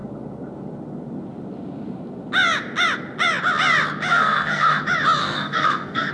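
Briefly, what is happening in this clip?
A bird giving a quick run of about ten loud, harsh calls, each dropping in pitch, over a low steady background hum.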